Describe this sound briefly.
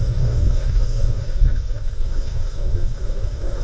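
Audio recorded with the camera submerged in a river: a steady low rumble of water moving against the microphone, with a few faint ticks. It starts and stops abruptly.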